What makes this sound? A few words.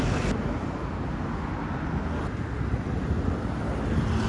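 road traffic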